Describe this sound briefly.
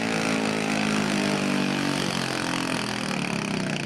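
Super stock garden tractor engines running at high revs while pulling a weight-transfer sled.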